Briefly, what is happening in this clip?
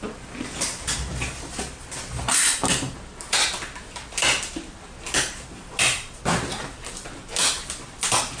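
Trading cards and their packaging being handled.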